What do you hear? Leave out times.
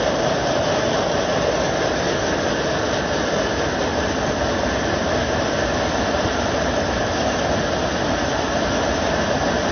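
Power loom weaving a saree, running at full speed: a loud, steady, continuous mechanical clatter with no pauses.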